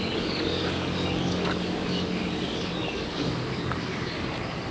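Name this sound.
birds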